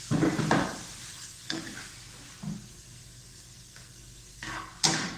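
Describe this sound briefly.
Metal spatula scraping and knocking against a wok while stir-fried pickled mustard greens are scooped out into a bowl.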